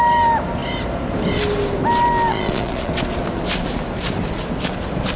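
Two identical short bird calls, each a steady single note, about two seconds apart, over faint outdoor ambience. From about three and a half seconds in comes a run of light, evenly spaced footsteps.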